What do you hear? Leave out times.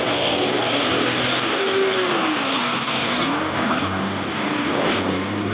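Renault rally truck's diesel engine running hard as the truck drives past.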